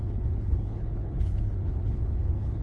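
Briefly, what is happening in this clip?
Hyundai Veracruz SUV driving, heard from inside the cabin: a steady low rumble of engine and tyre noise.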